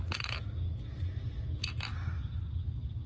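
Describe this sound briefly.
A few sharp taps or knocks over a low, steady rumble.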